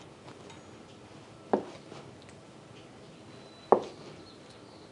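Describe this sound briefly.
Chef's knife slicing straight down through a block of medium-firm tofu and knocking on a wooden cutting board.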